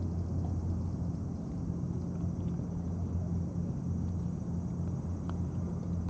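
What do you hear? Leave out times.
Steady, high-pitched insect chirring over a low, steady hum.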